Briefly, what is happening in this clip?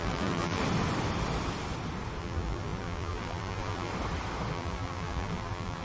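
Ocean surf.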